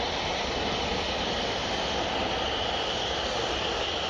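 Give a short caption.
Boeing 757 airliner's twin jet engines running as it rolls along the runway: a steady, even rushing noise with a faint whine, holding at a constant level.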